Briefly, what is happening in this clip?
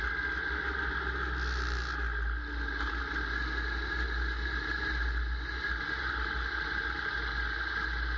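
Sport bike engine running at low revs as the bike rolls slowly back into the pits, heard through a dash-mounted camera with a low wind rumble. The sound stays steady, with no clear rises in revs.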